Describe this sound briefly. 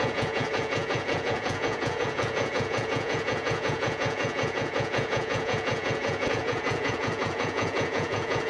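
Small fishing boat's engine running steadily at low speed with an even, rapid beat.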